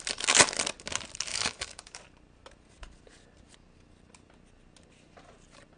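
Foil trading-card pack being torn open and crinkled for about two seconds, then faint scattered clicks as the cards are slid out and handled.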